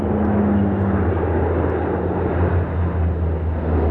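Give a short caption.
Lockheed C-130 Hercules air tanker making a low pass with its four turboprop engines: a steady low propeller hum under a rushing roar.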